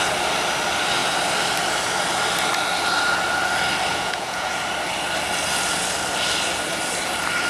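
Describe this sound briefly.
Airbus A320's jet engines running at taxi power as the airliner moves past: a steady rush with a high, steady whine.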